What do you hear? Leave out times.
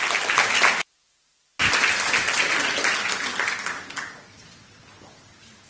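A large audience applauding.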